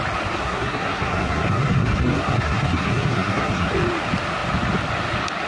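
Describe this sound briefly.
Outdoor background.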